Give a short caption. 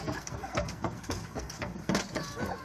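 Footsteps knocking irregularly on a metal footbridge deck, with a small child babbling without words over them.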